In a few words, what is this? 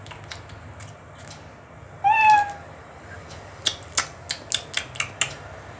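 cat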